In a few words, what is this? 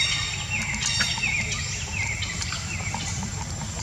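bird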